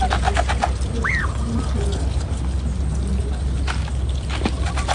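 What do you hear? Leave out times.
Geese and goslings pecking grain from feed bowls: faint scattered clicks of bills on the bowls and grain.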